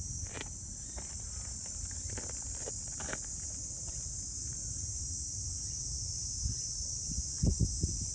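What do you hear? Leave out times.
A steady, high-pitched shrilling of insects.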